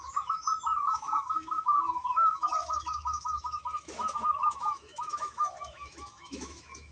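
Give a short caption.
Zebra dove (perkutut) cooing over and over.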